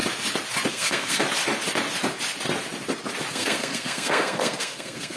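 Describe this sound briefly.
Wet rug cleaning on a tiled floor: a squeegee working water across the rug.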